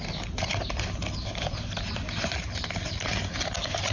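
Light taps, clicks and rustles of a cardboard battery box and the plastic battery pack being handled, with a few sharper clicks near the end.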